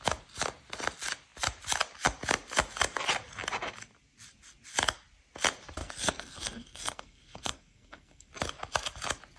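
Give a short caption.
Nano tape bubble of clear gel double-sided tape being squeezed and patted in the hands.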